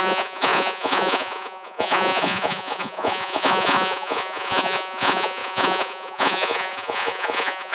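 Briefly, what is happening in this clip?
Rapid pistol fire in a timed practical shooting (IPSC) stage run, heard from the shooter's position.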